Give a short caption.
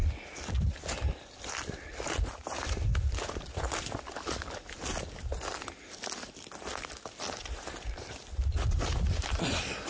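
Footsteps walking through dry grass and forest litter, an irregular run of soft crunching steps.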